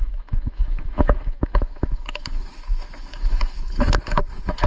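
Footsteps crunching over stones and gravel on a riverbank: rapid, irregular knocks and crunches over a steady low rumble of wind and handling on the microphone.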